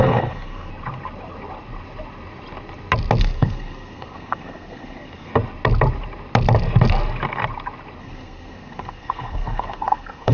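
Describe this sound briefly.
Plastic sit-in kayak being paddled with a double-bladed paddle: splashing strokes and water dripping off the blades.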